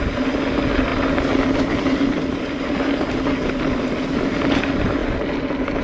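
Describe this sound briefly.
Mountain bike rolling along a dirt trail: steady tyre rumble and wind on a chest-mounted camera, with a constant buzzing hum typical of the rear freehub while coasting. A few light clicks and rattles from the bike.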